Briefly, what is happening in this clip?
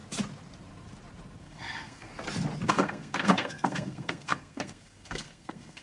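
Footsteps going down a staircase.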